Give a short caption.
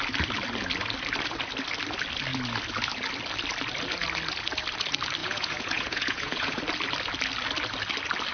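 Water pouring steadily from a PVC pipe outlet into a fish tank, splashing on the water surface.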